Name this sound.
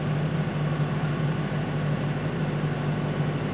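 machine hum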